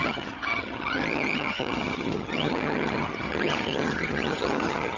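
Brushless electric motors of RC stunt trucks whining up in pitch several times as the throttle is punched, over the noise of tyres on loose gravel and dirt.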